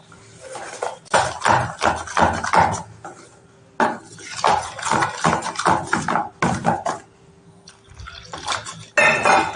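A metal spoon beating besan (gram-flour) batter in a stainless steel bowl: quick, rapid clinks and scrapes of the spoon against the bowl, in three spells with short pauses between. The batter is being whisked smooth and lump-free after a little more water has gone in.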